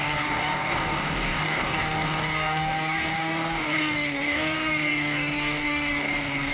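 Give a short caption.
Classic Yamaha racing motorcycle's engine heard from on board at high revs under racing load, its pitch holding steady for stretches and stepping with each gear change.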